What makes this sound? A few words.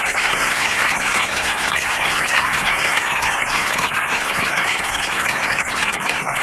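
applause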